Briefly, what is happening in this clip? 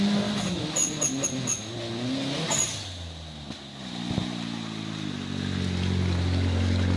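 Off-road 4x4's engine revving hard up and down, over and over, as it claws up a muddy climb with its wheels spinning.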